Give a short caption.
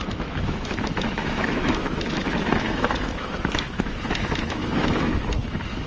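Mountain bike descending a rough dirt trail.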